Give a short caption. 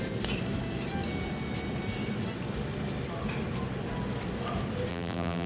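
Rice sizzling in a hot stone bowl as a metal spoon stirs it, with small clinks and scrapes of the spoon against the stone.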